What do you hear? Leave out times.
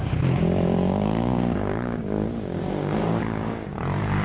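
Sport quads, one of them a Suzuki LTZ 400 fitted with a swapped-in Yamaha Raptor 700 single-cylinder engine, revving hard as they pass close by one after another. The engine pitch rises and falls with the throttle and gear changes, and each pass-by brings a loud surge.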